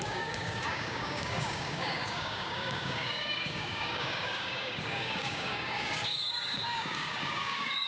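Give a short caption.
Voices talking and calling out in a large gym, with a ball bouncing on the hardwood floor now and then.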